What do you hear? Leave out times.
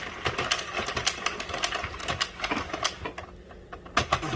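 Addi circular knitting machine being hand-cranked, its plastic needles clattering rapidly as the carriage runs round the needle ring, knitting rows. A few separate clicks come first.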